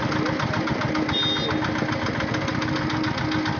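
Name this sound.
train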